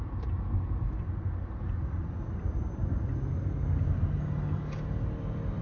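Toyota Camry driving at highway speed, heard from inside the cabin: a steady low rumble of engine and road noise, with the engine hum growing stronger about halfway through.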